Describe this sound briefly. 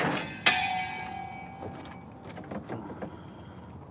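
A few knocks and clatters.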